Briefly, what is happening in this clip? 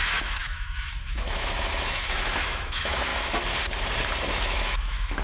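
Heavy automatic gunfire in long rapid bursts.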